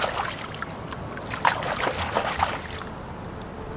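Water splashing and sloshing as mud crabs are rinsed by hand, with a couple of sharper splashes at about one and a half and two and a half seconds in.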